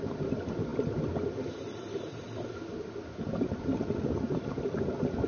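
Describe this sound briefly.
Scuba regulator breathing heard underwater.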